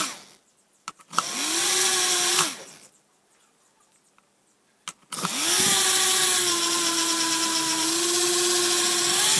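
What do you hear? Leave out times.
Small RS-380 brushed DC motor with a plastic fan blade running, a steady whine.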